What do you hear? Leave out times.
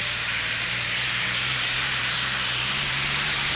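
Heavily modified tractor-pulling tractor running flat out, very loud, as it drags the weight sled down the track.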